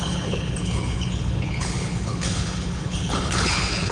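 Badminton rally: a string of sharp racket hits on the shuttlecock and footfalls, with short shoe squeaks on the court mat, thickening toward the end, over a steady low hum in the hall.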